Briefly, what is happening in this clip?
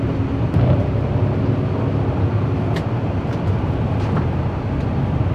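Heard from inside the motorhome's cab while the wash bay's sprays douse the windshield, there is a steady low rumble with a faint hum.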